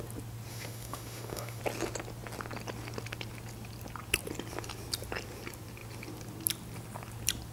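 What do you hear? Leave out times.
A person eating fresh strawberries up close: biting and chewing, with scattered wet mouth clicks and smacks. A low steady hum runs underneath.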